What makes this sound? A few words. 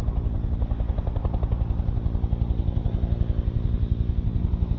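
engine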